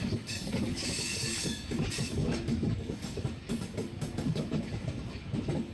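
Passenger train running along the track, heard from on board: a steady rumble of wheels on rails with irregular knocks and clacks and a hiss above.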